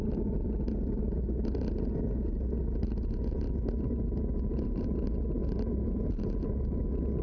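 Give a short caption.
Evolve Carbon electric skateboard on all-terrain pneumatic tyres rolling along a paved path: a steady, loud rumble of tyres and deck vibration with a few sharp knocks over bumps.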